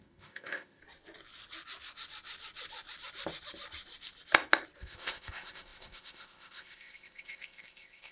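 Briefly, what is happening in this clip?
Cloth soaked in acetone rubbed and scrubbed over small nickel-plated metal lighter parts, a hissy wiping in irregular strokes.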